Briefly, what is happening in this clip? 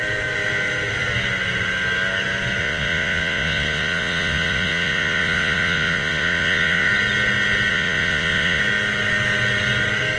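Snowmobile engine running steadily while riding.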